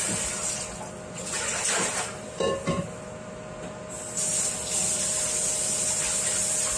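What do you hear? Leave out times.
Kitchen tap running into a wok in the sink as it is rinsed and scrubbed.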